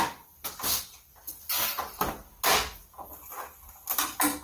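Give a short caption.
Handling noise from a fibre-optic cable being pulled and worked by hand: longer stretches of rustling and scraping, with many scattered clicks and knocks of small plastic parts and tools.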